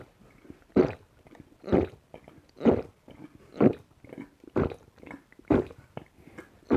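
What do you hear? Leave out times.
A person gulping a drink from a plastic bottle close to the microphone.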